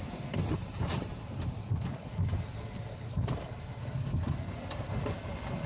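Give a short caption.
Bobsled car running down steel tube rails, its wheels rumbling and thumping unevenly at speed, with two sharp knocks.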